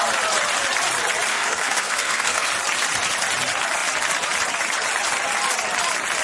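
Studio audience applauding, slightly louder at the start and then holding steady.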